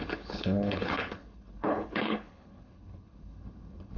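Two sharp metallic clinks about a third of a second apart, from a welded steel angle-bar bracket being handled with its bolts.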